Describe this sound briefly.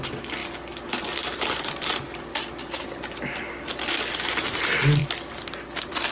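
Packaging of a single-chip challenge crinkling and crackling as it is handled and opened, a faint, irregular run of small crackles.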